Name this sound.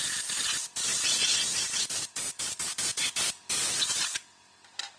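air blow gun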